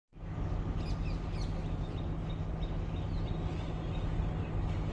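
Birds chirping in short falling calls over a steady low drone from an approaching diesel-hauled train.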